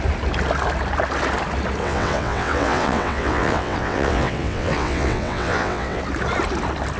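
Shallow seawater splashing and sloshing around legs as people wade through it, in a dense, uneven run of small splashes. Low wind rumble on the microphone runs underneath.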